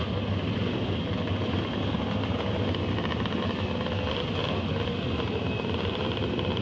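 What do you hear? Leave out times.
Several vintage racing motorcycle engines running together at once in a steady, unbroken din.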